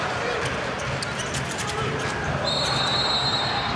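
Handball arena crowd noise with the ball bouncing on the court floor, then a referee's whistle blown and held, starting a little after halfway through.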